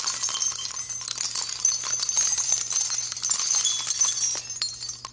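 Jingling bells: a bright, steady tinkle of many small strikes that fades out near the end.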